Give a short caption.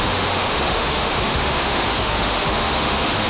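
Wind buffeting the microphone: a steady rushing hiss with uneven low rumbles.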